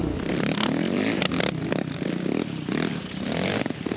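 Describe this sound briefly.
Yamaha Raptor 700R's single-cylinder four-stroke engine revving hard through its aftermarket exhaust, heard up close from the seat.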